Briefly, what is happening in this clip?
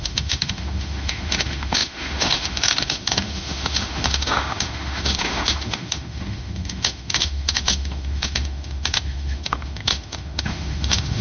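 Split-wood kindling fire crackling.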